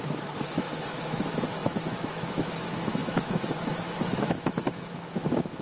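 2001 Ford Expedition V8 idling with a steady hum and uneven ticking, running on a dead misfire in cylinder 5.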